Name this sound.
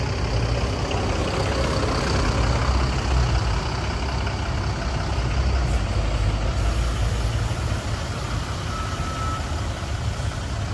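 truck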